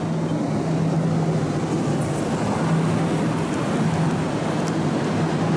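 City street traffic noise: a steady rumble of passing and idling vehicles with a constant low hum underneath.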